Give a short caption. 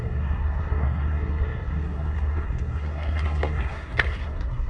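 A steady low droning hum, with light splashes and drips from kayak paddle strokes in calm water coming and going over it.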